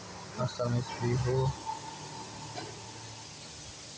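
A person's voice, a few quiet words or murmurs about half a second to two seconds in, over a faint steady high-pitched background hiss.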